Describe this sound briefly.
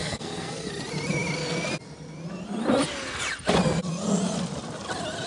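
Traxxas XRT RC monster truck's brushless electric motor whining as it is driven hard on sand, its pitch rising and falling over and over with the throttle, with sharp knocks and sand spray from the paddle tyres.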